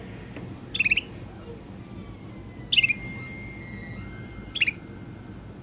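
A Russian canary giving three short chirps about two seconds apart, each a quick cluster of notes falling in pitch.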